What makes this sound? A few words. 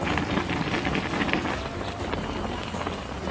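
boiling pot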